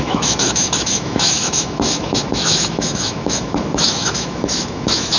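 Marker writing on a large paper pad: faint, short scratchy strokes, with light sharp ticks as the tip touches down and lifts off.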